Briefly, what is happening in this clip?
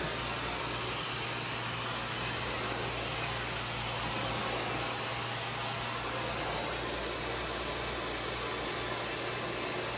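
Central vacuum system running, air rushing through the hose and floor brush in a steady, loud hiss as the brush is worked over a hard floor.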